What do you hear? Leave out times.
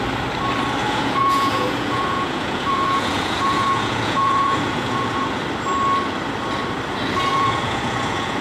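Diesel engine of a semi-truck hauling a shipping container running as it manoeuvres.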